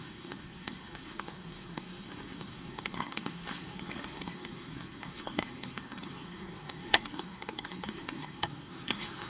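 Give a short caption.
Rain pattering, with many scattered, irregular drop ticks over a faint steady hiss.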